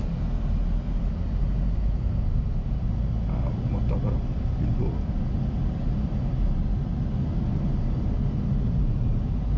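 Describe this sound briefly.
Toyota Prius hybrid driving on city streets, heard from inside the cabin: a steady low road and tyre rumble.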